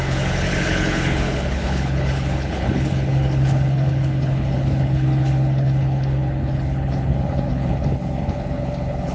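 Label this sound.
ship engine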